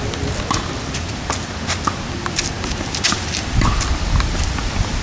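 Tennis rally: sharp knocks of racket strikes on the ball and its bounces, two louder hits about two and a half seconds apart, with lighter footsteps and scuffs on the court between them.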